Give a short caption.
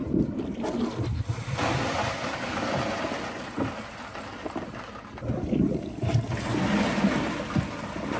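Candy, wrappers and balls rattling and crinkling as a hand stirs them in a full toilet bowl.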